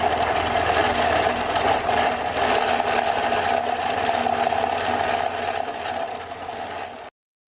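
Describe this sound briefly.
Small engine on a rail vehicle running steadily.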